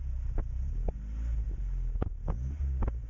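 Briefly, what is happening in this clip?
Lada 2107's four-cylinder engine idling through a 50 mm sport exhaust with a stainless tip: a steady, loud, low rumble.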